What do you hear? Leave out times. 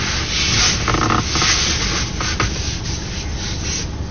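Steady low rumble of a car cabin with the engine running, with rustling and small clicks from the phone being handled.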